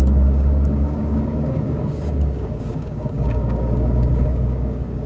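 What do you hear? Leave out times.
Car engine and road noise heard from inside the cabin while driving through town, the engine note rising and swelling several times as the car picks up speed, with a few sharp clicks.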